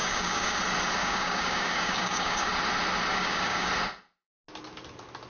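TV static: a steady, even hiss of white noise with a faint low hum, cutting off suddenly about three and a half seconds in. Quiet room tone follows.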